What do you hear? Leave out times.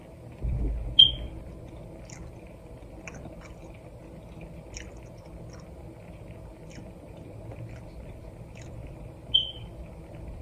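Close-miked chewing of a soft waffle sandwich.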